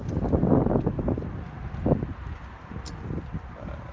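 Wind buffeting the handheld camera's microphone in gusts, strongest in the first two seconds, over a low steady rumble.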